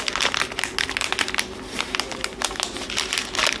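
Small clear plastic zip bags crinkling as they are handled and turned, with irregular crackles.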